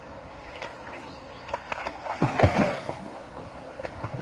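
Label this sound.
dog splashing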